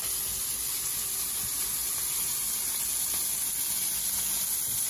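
Sea scallops sizzling steadily as they sear in hot oil and a little bacon fat in a cast iron skillet, about a minute into browning the first side.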